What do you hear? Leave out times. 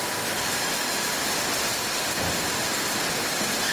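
Steady machinery noise from a robotic palletizing cell and its pail conveyor, with a thin whine that comes and goes and a few soft knocks.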